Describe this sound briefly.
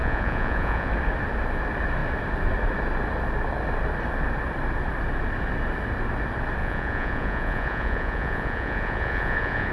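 Steady rumbling outdoor noise with wind gusting against the microphone and a constant high whine running through it.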